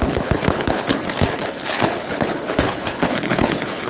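Fireworks going off in a rapid, irregular string of sharp bangs and cracks, about four to five a second.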